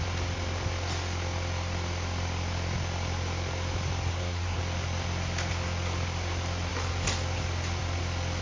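Steady low hum with a faint hiss, with a few soft clicks and rustles from the puppets being handled, about half a second in and again twice near the end.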